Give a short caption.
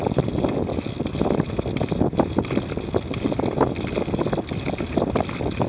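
Wind noise buffeting the microphone of a camera on a bicycle riding at about 25 to 30 km/h: a continuous gusty rush that never lets up.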